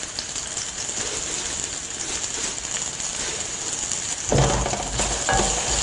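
Sliced onions sizzling in hot vegetable oil in a stainless-steel frying pan, a steady high hiss, while a wooden spatula stirs them. About halfway through comes a brief louder, lower stir sound as the onions are moved.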